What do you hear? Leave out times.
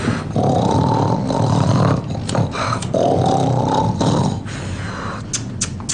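A person snoring.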